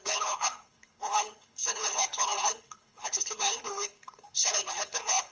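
Speech only: a man talking in Somali, in phrases broken by short pauses.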